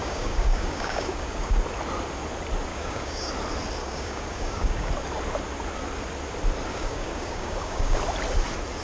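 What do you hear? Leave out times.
Clear river water flowing and lapping close by, a steady rush with an irregular low rumble and scattered short bumps and knocks.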